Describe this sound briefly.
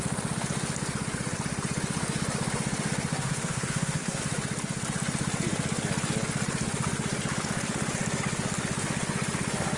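Water rushing steadily down a high banker's sluice over its riffle mats, with the steady low drone of the engine-driven water pump feeding it running underneath.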